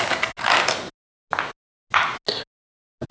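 Small metal hardware rattling and clicking in a plastic parts tray as it is picked through by hand: a rustle for about a second and a half with one sharp click in it, then a few separate clicks and small ticks.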